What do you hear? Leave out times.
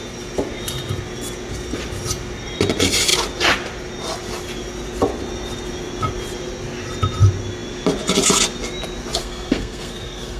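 Steel engine valves from a BMW M10 cylinder head being pulled out and pushed into holes in a sheet of cardboard: scattered light metallic clicks and taps.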